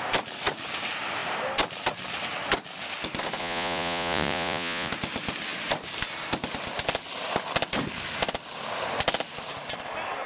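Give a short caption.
Near-continuous gunfire from many guns at once on a firing line: overlapping single rifle shots and rapid bursts of automatic fire, with hardly a pause.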